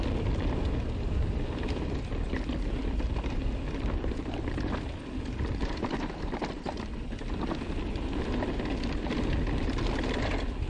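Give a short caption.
YT Capra mountain bike descending a dirt trail at speed: steady wind buffeting on the camera microphone over the hum of knobby tyres on dirt, with frequent clicks and rattles from the chain and frame as it runs over brake bumps.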